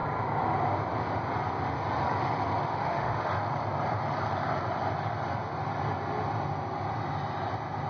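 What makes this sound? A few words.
volcano show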